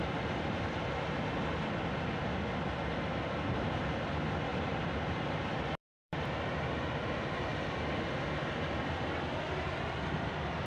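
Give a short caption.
Steady, loud machinery rumble of a sand-unloading ship's conveyor boom running and pouring sand onto the pile.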